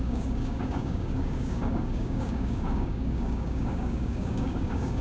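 Busan-Gimhae light rail train running, heard from inside the car: a steady low rumble of the car and its running gear.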